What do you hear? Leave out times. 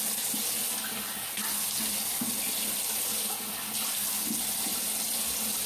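Water running from a bathroom sink tap as a man rinses his head under it, with a few small splashes and knocks.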